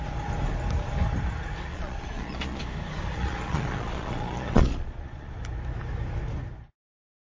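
Semi-truck diesel engine idling with a steady low rumble, with the clicks of the cab door being opened and one loud thump about four and a half seconds in. Everything cuts off suddenly near the end.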